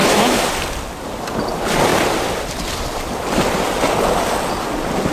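Sea waves breaking and washing against the foot of a sea wall, the surf swelling in surges at the start, about two seconds in and again near four seconds.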